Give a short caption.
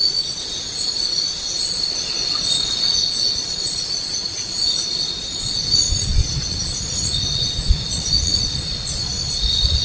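Chorus of tropical forest crickets and other insects.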